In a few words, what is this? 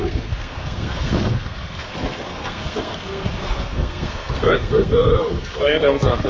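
wind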